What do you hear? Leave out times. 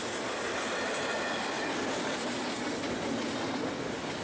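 BNSF double-stack container train passing close by: a loud, steady rumble and rattle of the well cars and their wheels clattering over the rails.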